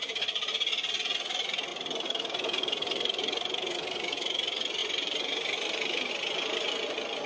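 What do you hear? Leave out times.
Live-steam garden-railway locomotive, a modified Cheddar Models Iver.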